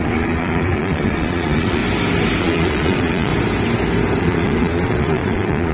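Steady low drone of a car ferry's engines and machinery, even in level throughout.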